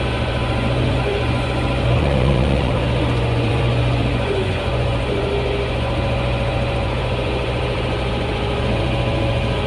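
Komatsu PC50UU mini excavator's diesel engine running steadily, its note shifting a little as the hydraulics move the arm and bucket. A sharp knock sounds near the end.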